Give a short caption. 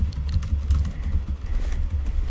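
Typing on a computer keyboard.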